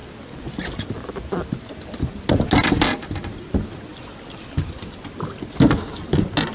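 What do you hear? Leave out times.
Scattered knocks, clicks and clatter of a person getting up and moving about a fishing boat's deck while handling gear.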